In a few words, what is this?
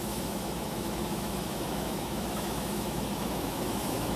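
machinery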